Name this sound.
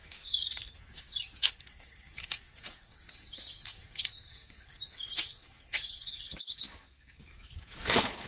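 birds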